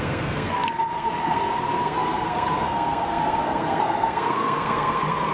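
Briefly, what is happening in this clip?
Storm wind whistling and rushing across a ship's open deck.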